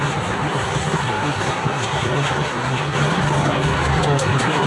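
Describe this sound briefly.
Hands scrubbing a wet Labrador puppy's coat, soft rubbing and scratching with a few faint clicks, over a steady low hum and hiss.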